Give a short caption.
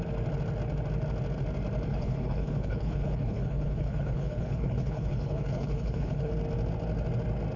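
Hangkai outboard motor running steadily as the boat moves along.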